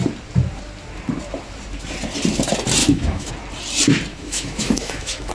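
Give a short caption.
Seven-week-old wire-haired dachshund puppies at play on a wooden floor: scattered short puppy sounds among scrabbling and light knocks.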